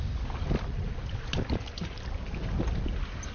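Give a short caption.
Wind buffeting the microphone on an open boat at sea: a steady low rumble, with a few short knocks along the way.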